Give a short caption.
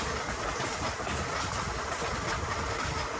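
A pedal rail bike's steel wheels rolling along old railroad track, making a steady rumble with irregular clicks and clacks.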